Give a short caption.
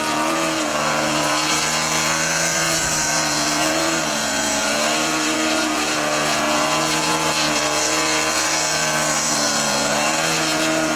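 Large radio-controlled Su-29 aerobatic model plane's 3W-170 twin-cylinder two-stroke petrol engine running hard, its pitch wavering up and down as the throttle is worked.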